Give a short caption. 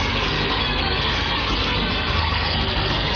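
Steady low mechanical hum with an even hiss over it, unchanging throughout.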